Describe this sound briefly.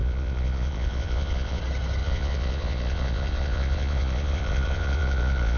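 Heavy diesel truck engine idling steadily, a constant low rumble.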